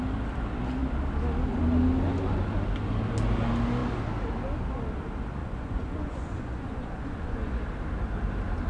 Pl. Hubert Dubedout, Grenoble, France - Dimanche matin
Près du pont traversant l'Isère, les bruits de la circulation.
11 September 2022, 09:50